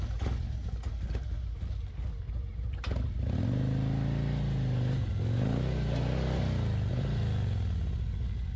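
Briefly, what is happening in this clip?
Harley-Davidson Road King Special's V-twin engine running with uneven throttle.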